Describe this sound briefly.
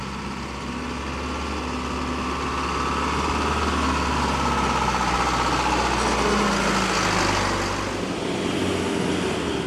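Four-wheel-drive vehicle engines running on a sandy bush track.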